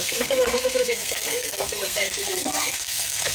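Bitter gourd stir-fry sizzling in a nonstick frying pan, stirred with a wooden spatula that scrapes and taps against the pan in quick, uneven strokes.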